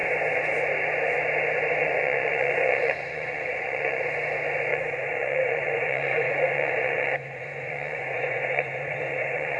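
Hiss and static from a Yaesu FT-891 transceiver's speaker, tuned to 20-metre single sideband, with no station readable, over a steady low hum. The hiss drops in level twice, about two and a half and six and a half seconds in.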